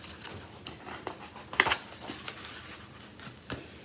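Paperback picture book being handled and its pages opened: soft, scattered paper rustles and small taps, the loudest about two seconds in.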